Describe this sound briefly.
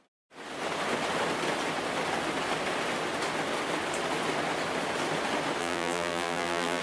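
Steady rain, an even hiss with scattered fine drop ticks.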